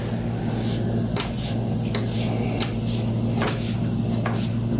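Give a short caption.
Hands rubbing and pressing on a shirt over a person's back, making irregular short scuffs and taps, over a steady low hum.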